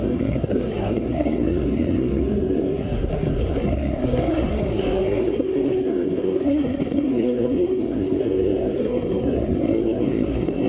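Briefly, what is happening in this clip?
Dirt bike engine running under way on a rough trail, its note rising and falling with the throttle.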